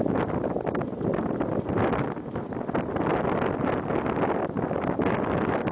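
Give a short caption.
Wind buffeting the microphone of a camera riding along on a moving bicycle.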